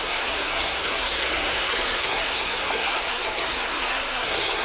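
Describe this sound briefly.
Steady rush of a shallow, fast-flowing river running over a riffle.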